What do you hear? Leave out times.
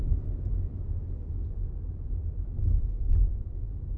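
Steady low driving rumble of a 2021 Subaru Forester Sport, a mild-hybrid 2.0-litre e-BOXER with CVT, under way: road, tyre and engine noise, swelling a few times.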